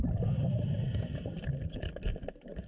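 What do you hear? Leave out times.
Scuba diver breathing through a regulator underwater.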